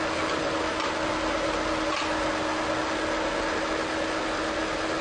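Two small sharp clicks, about a second apart, of a screwdriver working at the screws of an open hard disk drive, over a steady hum.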